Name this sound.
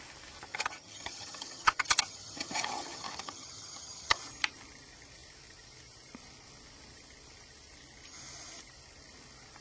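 cricket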